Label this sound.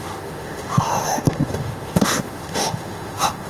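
football kick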